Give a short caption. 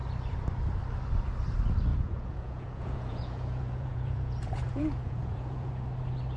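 Steady rush of a creek's current running over a shallow, rocky riffle.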